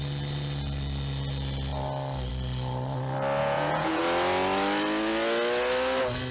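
Kawasaki Ninja 1000SX's inline-four engine heard from the rider's seat, running steadily, then accelerating with a rising pitch from about three and a half seconds in before dropping suddenly near the end. Wind noise rushes underneath.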